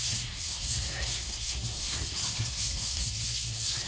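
Whiteboard eraser rubbing across a whiteboard, wiping off marker writing in repeated strokes.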